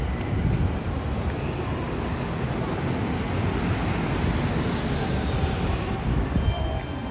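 City street traffic: a steady rumble of vehicles, with one passing close about halfway through.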